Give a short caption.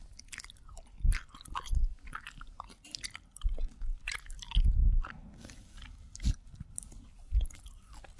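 Close-miked chewing and biting of candy, a run of irregular clicks with a few heavier, duller bites.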